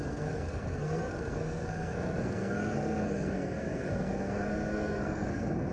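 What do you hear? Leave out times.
Snowmobile engine running under the rider's throttle, its pitch rising and falling several times as it speeds up and slows along the track, over a steady rush of track and running noise.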